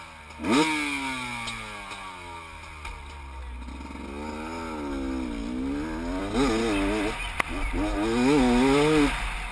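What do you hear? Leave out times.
Dirt bike engine running under a heavy low rumble.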